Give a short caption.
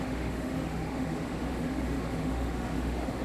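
Train at the railway station.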